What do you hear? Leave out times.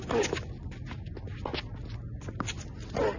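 Tennis rally of crosscourt forehands on a hard court.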